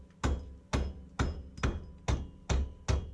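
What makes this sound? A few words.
mallet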